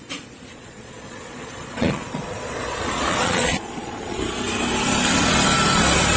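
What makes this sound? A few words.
motorcycle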